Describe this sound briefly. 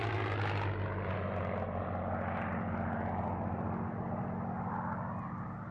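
A P-51D Mustang's Packard Merlin V-12 and a P-38 Lightning's twin Allison V-12s drone together as the pair flies past in formation.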